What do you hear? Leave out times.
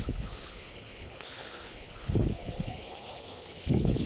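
Wind buffeting a wearable camera's microphone in irregular low gusts, five or six of them.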